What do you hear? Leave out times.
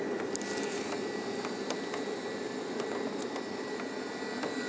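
Steady mechanical whirring of the volcano's cable-hung lift as it moves through the crater shaft, with a faint steady high whine and a few faint clicks.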